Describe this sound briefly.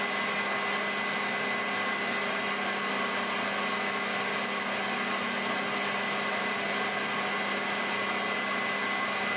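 Vacuum cleaner running steadily: a constant rush of air with a steady motor whine held at one pitch through it, no changes in speed or level.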